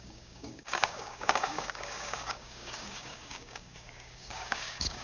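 Handling noise: a knit sleeve rubbing and bumping against the phone's microphone, with scattered short rustles and clicks over a low steady room hum.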